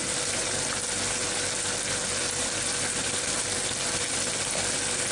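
Eggs and onion-tomato masala frying on medium heat in a nonstick kadai: a soft, steady sizzle as the eggs set undisturbed, with a faint steady hum underneath.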